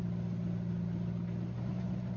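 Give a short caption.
Engines of two wooden river boats, a motor jukung and the boat pressed against its stern, running together at close quarters. The engine note holds steady but steps up and down in pitch several times.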